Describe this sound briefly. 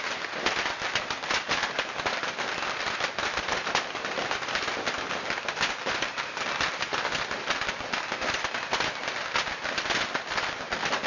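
Massed bottle rockets of the Yanshui beehive fireworks going off in a continuous dense crackle of rapid bangs.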